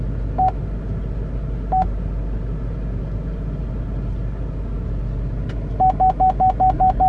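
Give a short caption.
Cabin rumble of a 2008 Buick Lucerne's 4.6 L Northstar V8 as the car moves slowly in reverse, with a beeping chime. The chime gives two single beeps.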